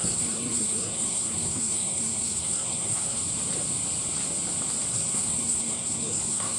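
A steady high-pitched hiss of background noise, even throughout, with faint indistinct low sounds beneath it.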